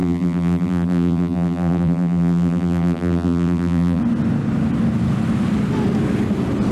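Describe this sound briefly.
High-performance offshore powerboat engines running at full throttle, a loud steady drone.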